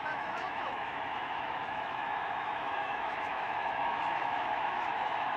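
Steady background ambience of a televised football match in an empty stadium, with faint voices carrying from the pitch.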